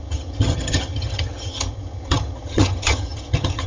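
Handling noise from a VEF 202 radio chassis being moved and lifted on a wooden workbench: a scatter of light knocks and clicks, the sharpest about three seconds in.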